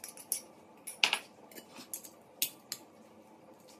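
Metal spoon scraping and tapping a small ceramic bowl, then metal tongs clicking against a glass baking dish as chicken is turned in the marinade: a string of light clicks and scrapes, the loudest a scrape about a second in.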